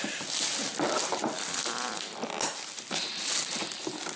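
Plastic bag and cardboard toy box being handled: crinkling and rustling, with scattered light clicks and one sharp snap about two and a half seconds in.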